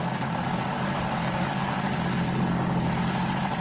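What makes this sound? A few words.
model engine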